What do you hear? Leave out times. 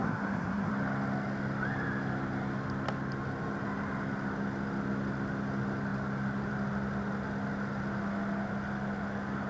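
Engine running steadily: a low, even hum that holds throughout.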